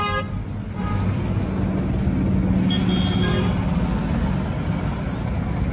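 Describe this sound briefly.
Road traffic running steadily.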